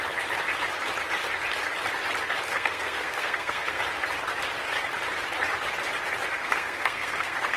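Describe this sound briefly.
Audience applauding in a theatre hall. The clapping breaks out all at once and keeps on at a steady level.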